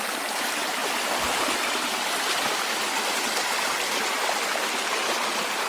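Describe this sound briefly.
Shallow creek running over rock and small riffles: a steady, even splashing rush of water.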